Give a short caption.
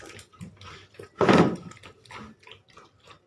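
Husky puppy eating wet mash from a stainless steel bowl: a steady run of quick wet lapping and chewing clicks.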